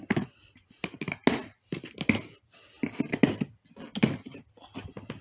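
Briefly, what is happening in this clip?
Padlock and plastic snap latches of a Plano hard gun case being undone: a string of sharp clicks and knocks.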